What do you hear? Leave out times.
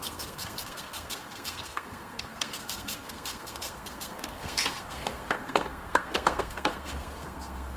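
Scattered metal clicks and knocks of hand tools and parts being worked on a car engine during refitting.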